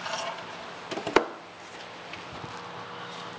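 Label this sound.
knock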